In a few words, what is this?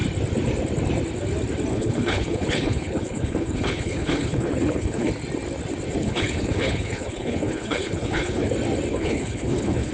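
train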